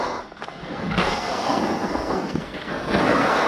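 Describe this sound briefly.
Edges carving across snow in repeated turns down a ski slope.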